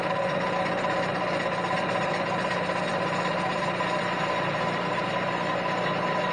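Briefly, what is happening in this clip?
Giddings and Lewis model 25 horizontal boring mill running, its face mill cutting across the flange face of a cast-iron exhaust manifold.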